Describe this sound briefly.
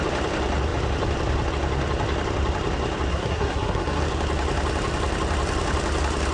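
Toyota 2GR-FKS V6 engine idling steadily.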